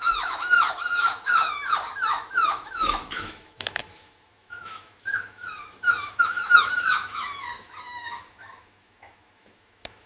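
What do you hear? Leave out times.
Puppies whimpering and yelping in a rapid run of short, high, falling cries, with a few knocks before the cries begin.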